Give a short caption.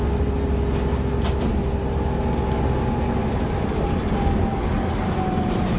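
Bus drivetrain heard from inside the saloon: the ZF automatic gearbox and driveline whine rising in pitch as the bus accelerates, holding steady while it cruises.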